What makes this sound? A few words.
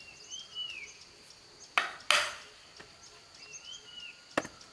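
wood chopping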